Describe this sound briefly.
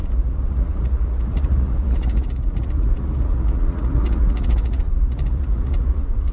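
Car driving steadily, with a continuous low rumble of engine and road noise picked up from the moving car. Faint clicks and ticks come and go.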